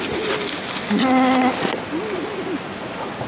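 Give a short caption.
Soccer ball being kicked on artificial turf.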